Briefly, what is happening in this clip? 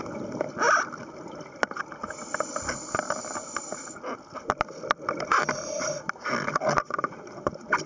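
Scuba diver's breathing through a regulator, heard underwater: a hissing draw of air.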